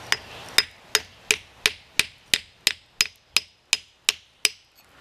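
Hammer striking a steel chisel held on a garnet-bearing rock to split it: about thirteen quick, even blows, roughly three a second, each a sharp tap with a faint metallic ring.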